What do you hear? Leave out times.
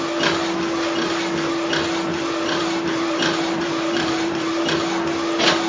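WayPrinter A4 inkjet flatbed printer printing: the print-head carriage shuttles back and forth over a steady hum.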